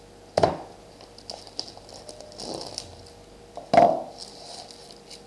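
Cardboard hockey-card box being handled and turned over by hand: two sharp knocks, about half a second in and about four seconds in, with light scraping and rustling of the box between them.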